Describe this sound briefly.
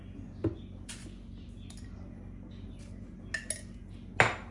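Glass coffee jar and its lid clinking and knocking on the counter at a drip coffee maker.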